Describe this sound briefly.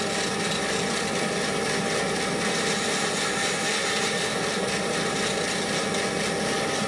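Bandsaw running and cutting a wooden boat knee blank, nibbling away at a curved corner with a steady rasping cut over the motor hum.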